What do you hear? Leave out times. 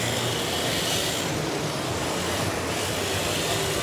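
Steady din of a busy exhibition hall: an even mix of crowd murmur and hall noise, with no single distinct event standing out.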